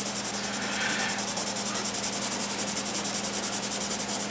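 Pencil scratching across sketchbook paper in a fast, even run of short back-and-forth shading strokes, laying in dark tone.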